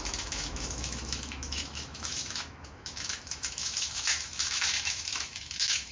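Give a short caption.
Gloved hands handling a new 16 mm milling collet and its wrapping: irregular crinkling with scattered small sharp clicks.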